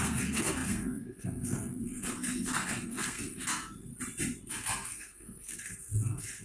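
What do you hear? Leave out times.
Scissors snipping through a paper plate: a string of irregular, crisp cuts with the crackle of the stiff paper.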